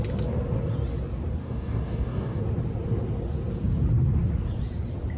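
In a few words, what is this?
wind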